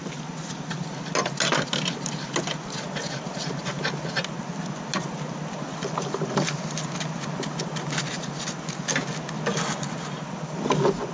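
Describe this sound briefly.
Hand tools at work on a truck: scattered clicks, taps and scrapes of metal.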